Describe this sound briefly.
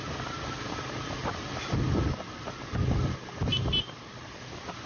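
Motorcycle engine running while riding at a steady town cruising speed, heard from the rider's seat.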